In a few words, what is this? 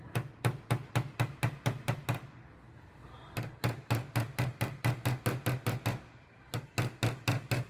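hammer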